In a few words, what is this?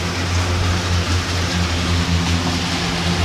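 machine hum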